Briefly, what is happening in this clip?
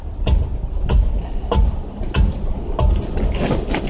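Dirt being beaten down around the base of a wooden post with a long-handled tool.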